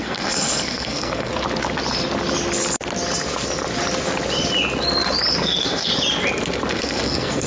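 Small birds chirping in short high calls every second or two, over faint clicks and pouring as porridge is ladled into a glass bowl.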